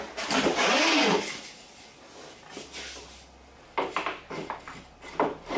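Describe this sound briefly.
Drop-and-lock laminate flooring planks being fitted by hand.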